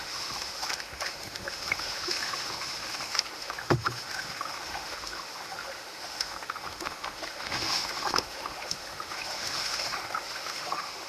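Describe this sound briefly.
A solo canoe being pushed off and paddled on calm river water: paddle strokes splashing and dripping, with occasional sharp knocks, over a steady high-pitched hiss.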